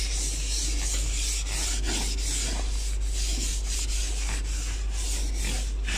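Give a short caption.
Oil being wiped and rubbed across the surface of a carbon steel griddle: a dry, scratchy rubbing in uneven, back-and-forth strokes.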